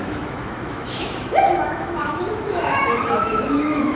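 Young children's voices chattering and calling out, with one voice breaking in suddenly louder about one and a half seconds in.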